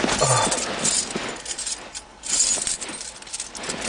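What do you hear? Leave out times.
Snow being cleared off a car's windshield and body.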